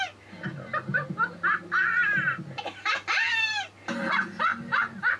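A girl laughing loudly in repeated bursts, with a high squeal a little past the middle.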